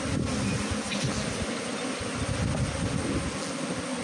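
A colony of honeybees buzzing steadily around an opened hive box, the many wingbeats blending into one even hum.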